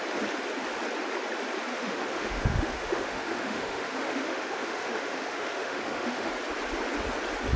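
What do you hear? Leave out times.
River water rushing steadily, an even hiss of flowing water throughout, with a few brief low thumps.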